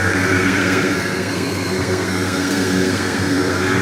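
Steady mechanical hum with an even hiss, like a fan running at constant speed.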